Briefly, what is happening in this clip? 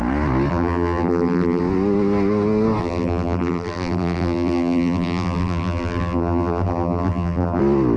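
2024 Yamaha YZ250F's 250 cc four-stroke single-cylinder engine under load on a motocross track, its pitch rising and falling over and over as the throttle opens and closes, heard close up from a helmet-mounted camera.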